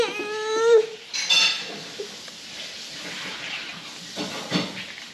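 A toddler's voice: a wordless, pitch-bending vocalization lasting about a second, followed by a brief high-pitched squeak. A few soft clicks and knocks come near the end.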